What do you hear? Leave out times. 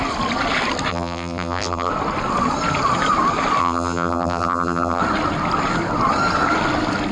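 1/10-scale RC crawler's 540 brushed motor whining, its pitch wavering with the throttle, as the tyres churn and splash through muddy floodwater. A couple of sharp knocks stand out.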